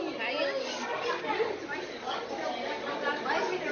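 Background chatter of many people talking at once in a large indoor hall, with no single voice standing out.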